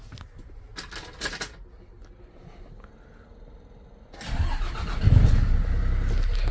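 Hyundai Mega 5-ton truck's diesel engine started from the cab: a few clicks, then it cranks about four and a half seconds in, catches and settles into a steady low idle.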